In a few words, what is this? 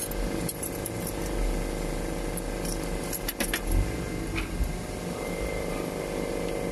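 hand tools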